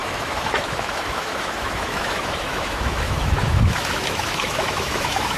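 A tiny, shallow stream babbling over small rocks, a steady trickling rush of water. A soft low thump about four seconds in.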